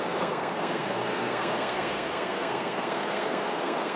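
Milled malt poured in a steady stream from a plastic bucket into the water of a stainless brewing kettle while mashing in. A steady, even noise, a little stronger from about a second in.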